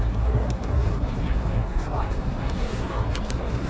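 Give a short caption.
Indistinct voices talking over a steady low rumble.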